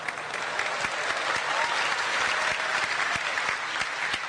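Live audience applauding: many hands clapping at once in a dense, steady patter.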